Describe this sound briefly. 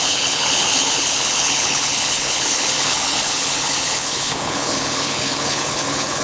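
Plasma torch of a CNC plasma pipe-cutting machine cutting a metal pipe: a steady loud hiss over a low hum.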